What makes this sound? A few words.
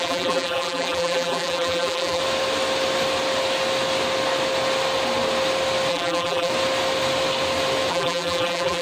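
vacuum cleaner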